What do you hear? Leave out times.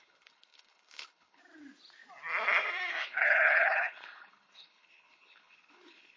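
Sheep bleating from a flock.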